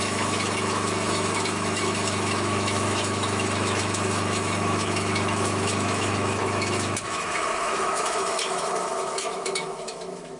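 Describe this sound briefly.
Electric grain crusher grinding grain mix for chicken feed: a steady motor hum under a dense grinding rattle.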